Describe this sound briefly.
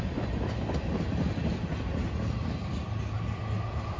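CSX freight train's cars rolling past: a loud, steady rumble and clatter of steel wheels on rail.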